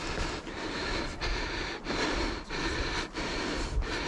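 Hiker's heavy huffing and puffing through a face mask while climbing steep stairs, in a quick, even rhythm of breaths.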